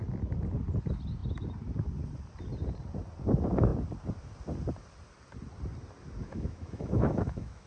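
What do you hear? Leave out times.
Wind rumbling on the microphone in uneven gusts, with footsteps on a hard paved path as someone walks along.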